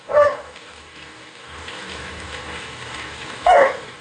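Basset hound whining in two short cries, a brief one about half a second in and a louder, falling one near the end, with a faint steady hiss between them.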